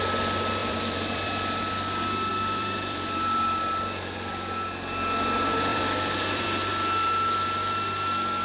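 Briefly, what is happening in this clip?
Shark WandVac cordless stick vacuum switched on.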